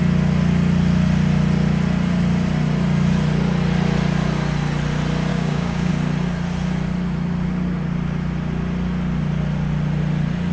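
Ford Transit Custom van's diesel engine idling steadily, with a sudden brief dropout near the end.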